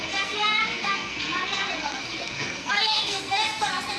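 Children's voices talking over one another, with two louder calls about three seconds in.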